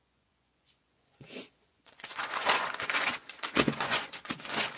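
A large brayer rolled over a sheet of crumpled scrap paper, the paper crinkling and crackling as black paint is wiped off the roller. A brief rustle about one and a half seconds in, then steady crinkling from about two seconds in.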